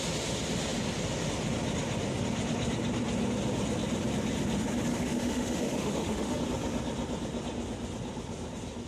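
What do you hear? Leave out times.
Diesel locomotive engine idling close by.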